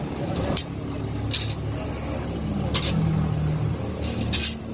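Sharp metallic clanks, about five of them, as the steel leaves of a Suzuki Mehran's rear leaf spring and hand tools are handled and knocked together during reassembly. A steady low rumble runs underneath.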